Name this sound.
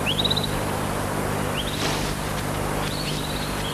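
bird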